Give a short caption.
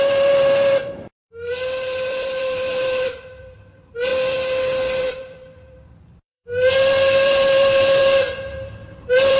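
Steam locomotive whistle blowing five separate blasts of one steady pitch, each with a rush of steam hiss, alternating shorter and longer.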